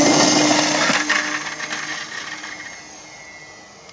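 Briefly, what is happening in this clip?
Twin motors and propellers of a model Catalina flying boat opening up for take-off.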